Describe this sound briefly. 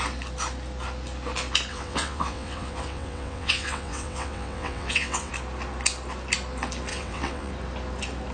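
Close-up biting and chewing on spicy braised duck feet: wet crunching and frequent sharp clicks of teeth and cartilage, over a steady low hum.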